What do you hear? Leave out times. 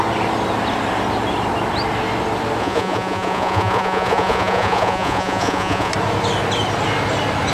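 Engine of a tracked rock-drilling rig running steadily with a low hum.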